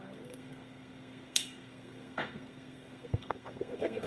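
Hard plastic Lego Bionicle pieces clicking as they are handled and fitted together: a sharp click about one and a half seconds in, another just under a second later, then a run of small clicks near the end.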